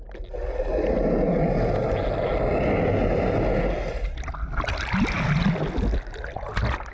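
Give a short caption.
Sea water splashing and gurgling around a camera dipped in and out of the water.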